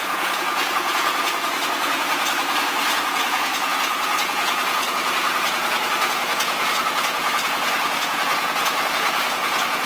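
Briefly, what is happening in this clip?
Wheat flour mill machinery running steadily: a constant mechanical drone with a fine, fast rattle and a faint held tone that never changes.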